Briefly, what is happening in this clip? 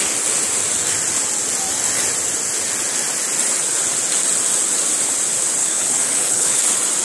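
Garden hose spraying a strong jet of water across a screened pool-cage roof: a steady rushing hiss of water.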